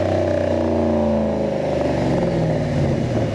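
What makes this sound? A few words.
truck exhaust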